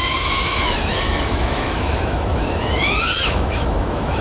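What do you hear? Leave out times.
FPV quadcopter's brushless motors whining, the pitch rising and falling with throttle changes.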